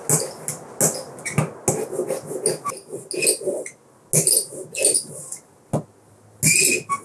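Rubber roller rolling white UV-curable solder mask across a CEM1 copper-clad board: faint, irregular clicks and short crackles as it passes back and forth.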